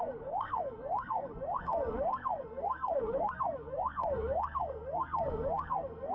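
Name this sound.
siren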